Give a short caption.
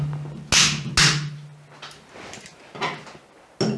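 Hard plastic clicks and knocks from an emergency stop push button being handled.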